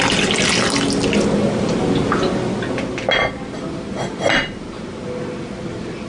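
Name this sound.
water pouring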